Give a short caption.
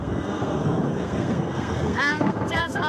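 A motorbike running along a dirt road, heard as a loud, steady wash of wind on the microphone mixed with engine and road noise.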